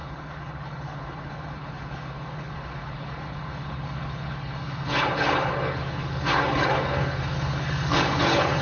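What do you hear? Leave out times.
Union Pacific SD70ACe diesel locomotive approaching, its engine rumble building.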